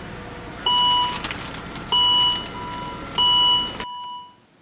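Volvo S80's engine idling, heard from inside the cabin, while the door-open warning chime beeps about every second and a quarter. About four seconds in the engine is switched off and its rumble cuts out suddenly.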